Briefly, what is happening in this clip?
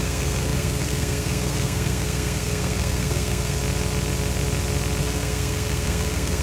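Steady hiss with a low electrical hum and a few faint steady tones, unchanging throughout, with no other sound: the background noise of a soundless recording.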